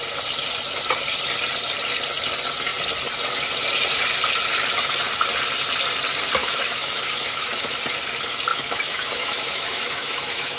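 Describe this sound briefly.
Fish frying in hot oil: a steady loud sizzle with scattered small pops and crackles.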